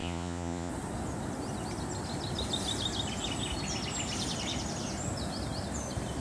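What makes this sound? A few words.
songbird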